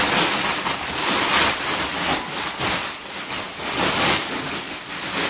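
Thick plastic wrapping crinkling and rustling in uneven surges as it is pulled off a vacuum-compressed block of shredded memory-foam filling, with air rushing in as the foam expands.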